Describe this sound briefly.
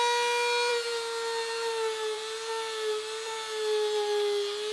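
Dremel rotary tool whining steadily as it carves wood-grain lines into a foam-mat shield, its pitch wavering slightly with the load.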